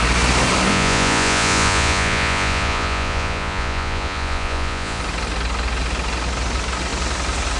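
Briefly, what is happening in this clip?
Truck engine sound from a radio-controlled model truck running steadily, over a constant hiss.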